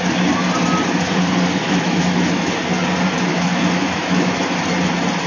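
Television sound recorded off the set: a steady low hum and hiss, with the DVD preview's program audio muffled underneath.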